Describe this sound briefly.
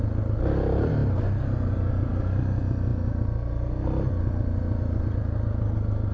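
Suzuki DR650's single-cylinder four-stroke engine running while the bike is ridden.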